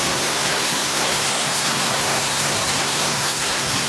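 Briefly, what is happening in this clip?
Creek water pouring over a small cascade, a steady rushing hiss.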